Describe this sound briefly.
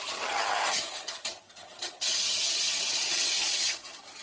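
Clockwork tinplate mountain railway toy running: the wind-up tram's mechanism and tin wheels make a loud grinding whirr along the tin track.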